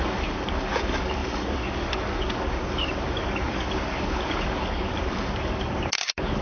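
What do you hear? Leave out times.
Steady low rumble of a large container ship passing close by, over water sloshing and trickling among concrete breakwater blocks.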